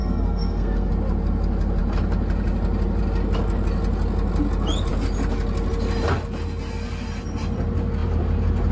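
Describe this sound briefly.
Passenger train coach rolling slowly out of a station, heard from an open window: a steady rumble of the wheels on the rails.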